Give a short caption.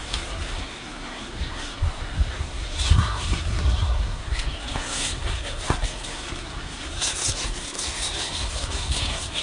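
A small whiting knife slicing and scraping through a gummy shark's belly flap against a plastic cutting board, in short scraping strokes with a few clicks, over a low rumble.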